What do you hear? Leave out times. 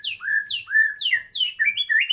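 White-rumped shama (murai batu) singing.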